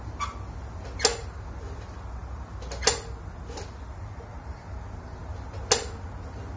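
Lawn mower's metal safety bar being moved by hand on the handle, clicking sharply three times, about a second in, about two and a half seconds in and about five and a half seconds in, with a few fainter ticks between, over a faint low rumble.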